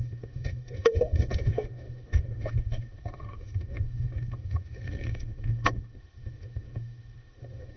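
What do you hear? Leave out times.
Underwater handling noise from a handheld camera housing rubbing and knocking against a diver's suit and gear. It sits over a steady low rumble, with scattered sharp clicks.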